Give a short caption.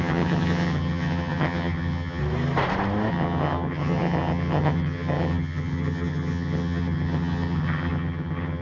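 Demolition derby car's engine, heard from inside its stripped cabin, revving up and dropping back again and again as the car is driven hard around the arena.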